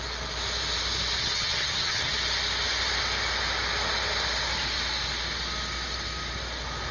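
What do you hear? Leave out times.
Heavy diesel earth-moving machinery running steadily.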